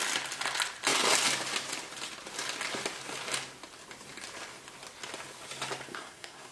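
Wrapping crinkling as a small gift is unwrapped by hand, loudest about one and a half seconds in and dying away over the last few seconds.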